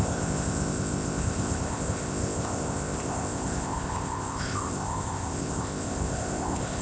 Soundscapes > Urban
250818 2933 PH Distant thunder in the evening
Distant thunder in the evening. I recorded this file at about 10:00PM, from the terrace of a house located at Santa Monica Heights, which is a costal residential area near Calapan city (oriental Mindoro, Philippines). One can hear the evening atmosphere of this place : insects, distant noises like traffic hum, voices, people singing (probably in a party or with karaoke), people walking in the street or eating dinner at home, dogs barking, and above all, some far thunder rolls, announcing a thunderstorm coming later in the night. Recorded in August 2025 with an Olympus LS-P4 and a Rode Stereo videomic X (SVMX). Fade in/out applied in Audacity.
insects, ambience, evening, thunderstorm, thunder, traffic, voices, atmosphere, rolling, thunder-roll, singing, barking, suburban, field-recording, soundscape, deep, Calapan-city, crickets, people, Philippines, distant, dogs